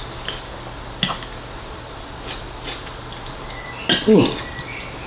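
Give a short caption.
Close-miked eating: chewing and small mouth clicks as a forkful of fisherman's pie and salad is eaten, with a steel fork tapping and scraping on a ceramic plate.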